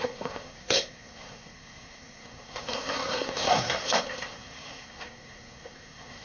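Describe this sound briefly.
Handling of a flecktarn fabric military bag: a few small clicks.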